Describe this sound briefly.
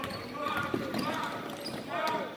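A basketball bouncing on a gym court among people's voices.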